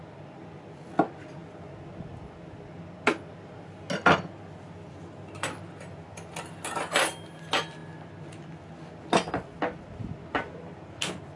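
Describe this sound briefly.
Scattered sharp clicks and knocks, some in quick clusters, of a kitchen knife and a metal baking tray against a wooden cutting board as the skin is peeled from cooked sweet potatoes by hand, over a low steady hum.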